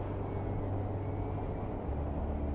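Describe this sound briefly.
Onboard sound of a Honda CBR900RR Fireblade's inline-four engine pulling steadily in fourth gear through a bend, under a heavy rush of wind.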